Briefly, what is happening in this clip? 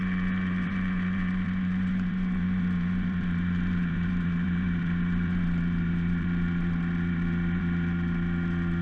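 A vehicle's engine runs at a steady speed while driving, with a constant pitched note over rushing road noise.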